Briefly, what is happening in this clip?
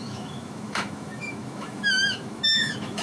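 Squeaky chair creaking as the sitter shifts and leans back.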